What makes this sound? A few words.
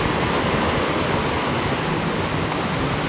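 creek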